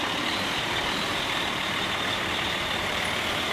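Fire engine's diesel engine running steadily as the truck pulls out of the station bay and drives past.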